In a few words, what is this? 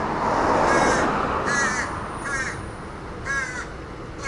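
crow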